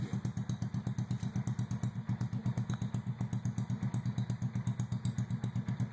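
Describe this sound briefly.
Small 49cc motorized-bicycle engine idling steadily with an even pulsing beat.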